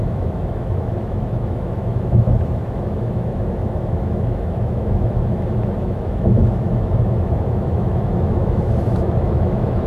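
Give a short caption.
Volvo EX30 electric car driving, with no engine note: a steady low tyre and road rumble, broken by a few light bumps.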